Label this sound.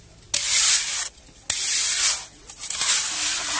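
scraping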